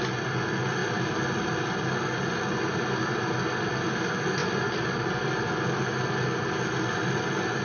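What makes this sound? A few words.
gas torch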